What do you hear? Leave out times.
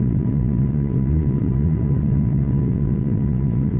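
Steady cabin noise inside a Boeing 737-800 with its CFM56 engines at idle while holding before takeoff: an even low rumble with a thin steady high tone over it.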